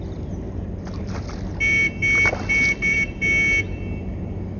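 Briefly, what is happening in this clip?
A hooked rohu being played in shallow water.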